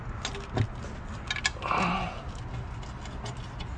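Light metallic clicks and clinks of transmission oil pan bolts being handled and started by hand into the pan. A few sharp ticks come about a second in and again one and a half seconds in.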